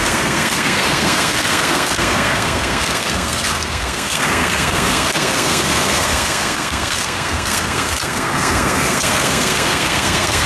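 Surf washing on a beach, a steady rush that swells and eases every few seconds, with a few sharp clicks over it.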